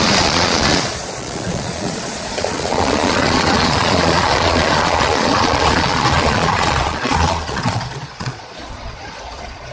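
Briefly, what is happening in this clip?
Electric model trains running on the layout's track: a steady motor whirr with wheels rattling over the rails, swelling as a train passes close.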